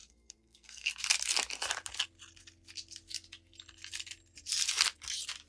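Foil wrapper of a Pokémon card booster pack crinkling and tearing as it is opened, in two rustling bursts about a second long, one about a second in and one near the end.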